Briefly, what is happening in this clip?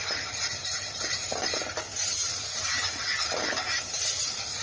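Metal spoon stirring and scraping around a stainless steel saucepan of whole spices and curry paste frying in oil.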